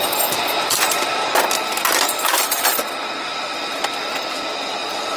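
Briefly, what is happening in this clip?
A metal tool case being handled and opened.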